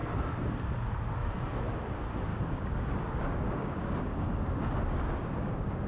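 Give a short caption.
Car driving along a road, heard from inside: a steady rush of road and wind noise over a low engine hum that rises and falls a little.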